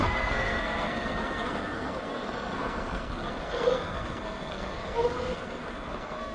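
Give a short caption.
Sur-Ron X electric dirt bike riding along.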